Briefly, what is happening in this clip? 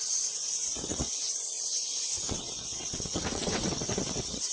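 Handheld angle grinder running with a sanding disc against a meat cleaver's brass handle.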